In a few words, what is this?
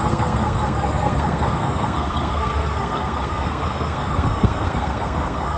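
truck engine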